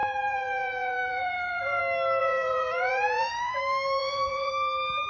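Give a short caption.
Siren wailing: one long unbroken tone that slides slowly down.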